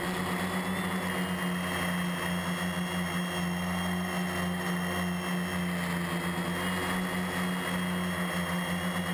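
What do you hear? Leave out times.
Rotor Concept HPQ1 quadcopter's motors and propellers running steadily in flight, heard close up from the craft's onboard camera. There is a low hum with higher whines that waver slightly in pitch.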